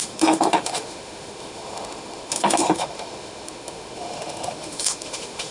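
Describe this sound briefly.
Scattered sharp clicks and knocks of hardware being handled.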